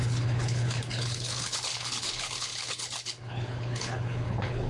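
Plastic foil sachet of sinigang seasoning mix crinkling and crackling as the powder is shaken out into the pot, over a steady low hum.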